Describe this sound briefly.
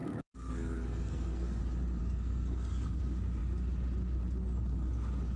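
Road noise inside a car's cabin while driving in heavy rain: a steady low engine and tyre rumble with a hiss of wet road and rain.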